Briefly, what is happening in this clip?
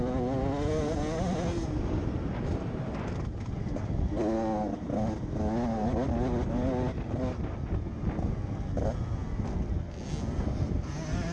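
Motocross bike engine heard from on the bike, revving up hard and dropping again and again as the rider accelerates, shifts and slows through the track's turns.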